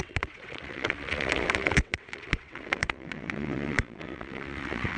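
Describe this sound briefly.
Rain falling steadily, with wind buffeting the microphone and many irregular sharp taps of raindrops striking the phone.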